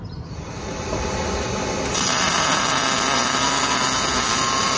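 Wire-feed (MIG) welder laying a weld bead on a steel frame bracket: a loud, steady hiss that starts about two seconds in.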